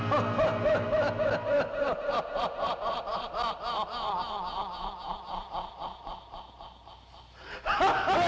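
A long run of laughter: a fast train of 'ha-ha' pulses, rising and falling in pitch, that dies away over about seven seconds. A loud sustained tone cuts in near the end.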